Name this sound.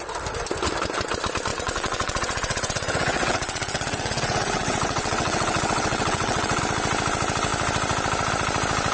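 water pump engine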